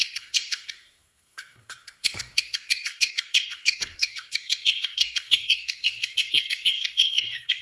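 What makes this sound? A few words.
cockatiel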